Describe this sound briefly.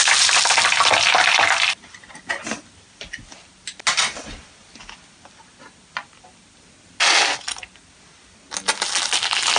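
Panko-breaded chicken cutlet deep-frying in hot oil.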